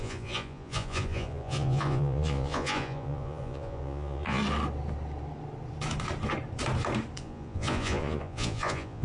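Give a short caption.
Kitchen knife chopping vegetables, eggplant among them, on a plastic cutting board: irregular sharp knocks of the blade striking the board, some close together and some spaced out.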